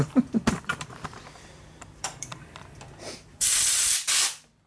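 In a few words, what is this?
compressed air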